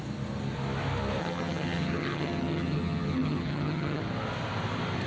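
A motor vehicle's engine running nearby, a steady pitched hum that rises and falls slightly in pitch through the middle and fades toward the end.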